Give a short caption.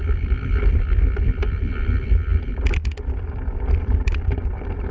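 Wind rumbling steadily on the microphone of a camera carried on a single-speed cyclocross bike, with scattered sharp knocks and rattles as the bike goes over rough ground.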